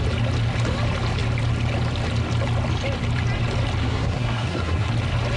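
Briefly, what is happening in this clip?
River current rushing steadily around the legs of people wading knee-deep, with a low rumble underneath.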